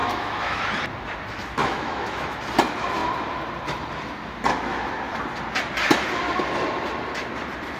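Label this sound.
tennis ball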